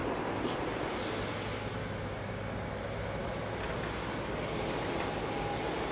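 Steady outdoor ambience on a shingle beach, gentle surf washing on the stones, with a couple of faint clicks about half a second in.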